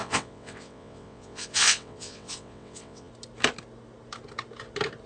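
Irregular small clicks and clatter of makeup products and containers being handled and set down, with a longer noisy rattle about two seconds in.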